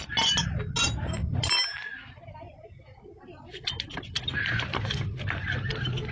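Metal parts and tools clinking as a brush cutter engine is worked on by hand: several sharp, ringing clinks in the first two seconds, then after a short lull a busy run of softer clicks and rubbing.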